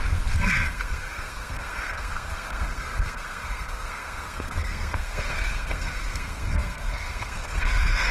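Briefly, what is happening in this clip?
Low rumble of wind and rubbing on a body-worn camera while a climber moves up a rock face, with the climber's breathing and effort noises.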